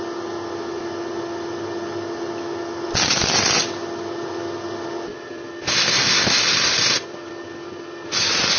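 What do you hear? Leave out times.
Several short bursts of hissing: one brief, louder burst.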